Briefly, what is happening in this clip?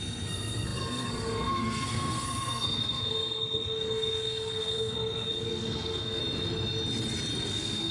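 Steel wheels of a CSX intermodal freight train squealing against the rail as the cars roll through the curve of a wye. Several shrill tones hold and shift over one another, above a steady low rumble of the passing cars.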